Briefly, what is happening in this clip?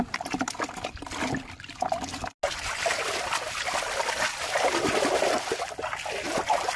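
Water splashing and trickling.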